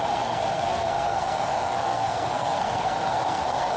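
Steady, unbroken fan-like whooshing noise at a moderate level, with no other events.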